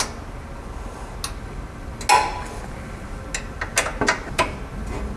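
Scattered metal clicks and taps of a hand tool turning screws into a steel printer-stand bracket, with one sharper clink and a short ring a little over two seconds in and a quick run of ticks about four seconds in.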